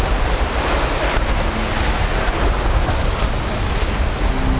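Wind buffeting the microphone on the deck of a sailing yacht under way, over the steady rush of sea and waves along the hull.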